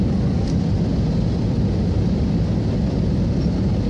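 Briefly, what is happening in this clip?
Steady, loud rumble inside a jet airliner's cabin on its descent: engine and airflow noise, deep and unbroken.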